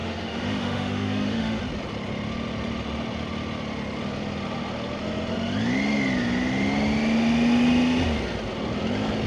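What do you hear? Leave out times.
Motorcycle engine running at low speed in traffic.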